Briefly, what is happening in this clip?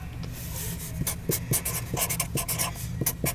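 A pen scratching on paper in short, irregular strokes, over a steady low hum.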